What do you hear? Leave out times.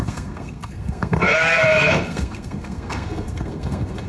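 Icelandic ewe and her newborn lamb bleating just after birth.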